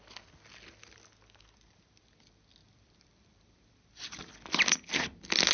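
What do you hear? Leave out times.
Hands kneading, pressing and stretching a glossy slime mixed with clay and dotted with small foam beads, giving runs of sticky clicking and crackling.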